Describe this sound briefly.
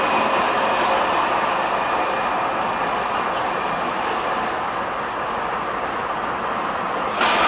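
Manchester Metrolink T68 trams in service: a traction motor whine rises in pitch as a tram pulls away.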